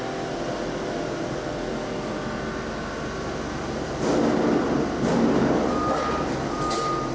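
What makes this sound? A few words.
backup alarm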